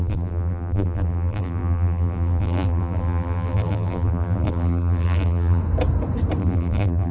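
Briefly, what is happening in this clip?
Scattered light clicks and clinks of hands handling the intake tube and its hardware at a supercharger inlet in an engine bay, over a steady low background rumble.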